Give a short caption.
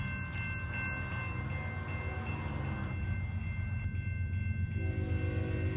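Freight train's locomotive horn sounding a long, held chord over a steady low rumble.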